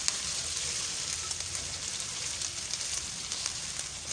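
Sliced onions with garlic-ginger paste frying in oil in a wok: a steady sizzling hiss with a few small crackling pops.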